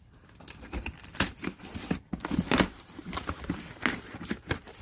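Packaging being handled in a cardboard box: crinkling and rustling with scattered knocks and taps at uneven intervals.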